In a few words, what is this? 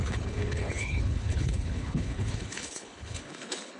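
wind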